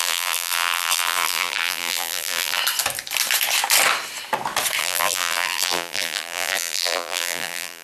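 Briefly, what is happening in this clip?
Clear plastic toy packaging and its cardboard backing crinkling, crackling and clicking as it is pulled open by hand.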